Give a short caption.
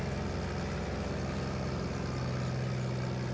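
Fiat 70-66 tractor's four-cylinder diesel engine running steadily, heard from inside the cab.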